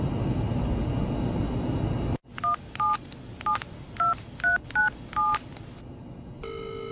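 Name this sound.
telephone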